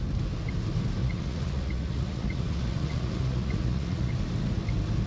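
Heavy rain drumming on a car's roof and windscreen, heard from inside the cabin, with the tyres running through water on a flooded road and the wipers sweeping. A faint tick repeats evenly, a little under twice a second.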